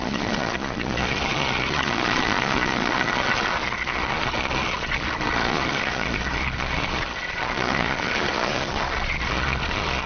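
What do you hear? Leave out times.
Wind buffeting the microphone of a moving camera, mixed with skis hissing and scraping over packed, chopped-up snow on a downhill run. The rush is steady, with a few brief lulls.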